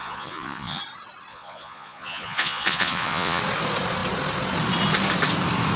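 Street traffic: a motor vehicle's engine hum starts about halfway through and grows louder. A few sharp clicks come in two small clusters.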